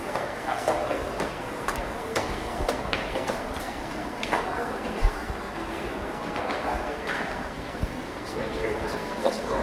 Mackintosh-Corry Hall, Kingston, ON, Canada - Mac-Corry Hall, Student Street
Please refer to the audio file for names of the location and the recordist. This soundscape recording is part of a project by members of Geography 101 at Queen’s University.
20 March 2018, 09:44